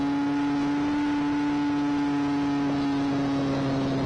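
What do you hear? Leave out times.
Brushless electric motor and propeller of a Multiplex PC-6 Porter RC model plane running in flight, very loud from right behind the prop, with airflow rush.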